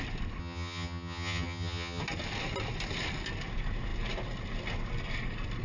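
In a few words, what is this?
crawfish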